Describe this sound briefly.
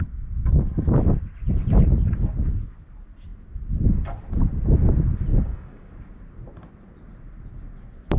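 Power drill driving fasteners into wooden roof rafters, running in long bursts of repeated sharp strokes, with quieter scattered clicks and knocks on the timber framing in between.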